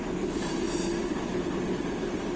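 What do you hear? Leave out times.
Diesel shunter's engine idling steadily.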